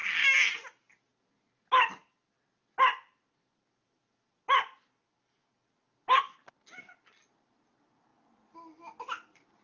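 A small chihuahua-type dog gives four single sharp yaps, a second or more apart, while a baby babbles and laughs at the start and again near the end.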